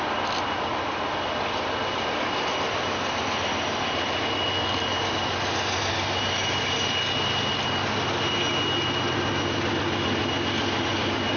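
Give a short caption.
Norfolk Southern freight train of tank cars rolling past: a steady rumble of wheels on rail.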